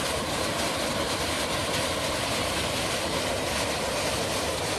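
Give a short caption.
River rapids: whitewater rushing with a steady, even sound.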